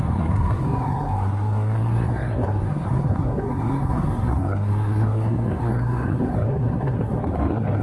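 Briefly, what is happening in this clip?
Kawasaki W800 Cafe's air-cooled parallel-twin engine pulling under acceleration on the road.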